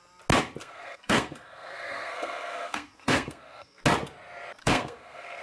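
Paslode nail gun firing nails into pine boards: six or seven sharp shots a little under a second apart, with a steady whir between them.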